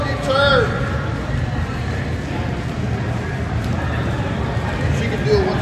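Voices in a large indoor training hall: two short calls about a second apart at the start and another near the end, over a steady background murmur.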